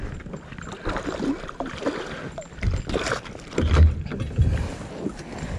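A hooked bass being landed into a plastic kayak: water splashing and rod and reel handling noise as the fish is lifted out, with a couple of dull thumps about four seconds in as it comes against the hull.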